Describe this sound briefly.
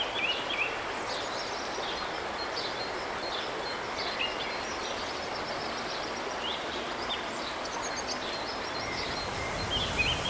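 River outdoor ambience: a steady wash of noise with songbirds chirping in quick series throughout.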